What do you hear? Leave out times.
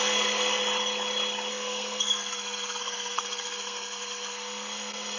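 A small motor running steadily.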